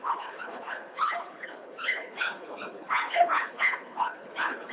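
Dogs barking and yipping, a rapid run of short, high-pitched barks coming several a second without a break.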